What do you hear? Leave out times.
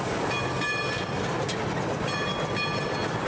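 Climax geared steam locomotive running under way, heard from inside the cab.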